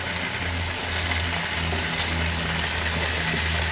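Diced beef steak sizzling in hot olive oil in an electric skillet as the pieces are dropped in by hand, the sizzle building slightly as more pieces go in.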